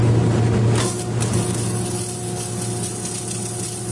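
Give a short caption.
Submerged arc welding equipment running in a shop: a steady, loud hum with hiss.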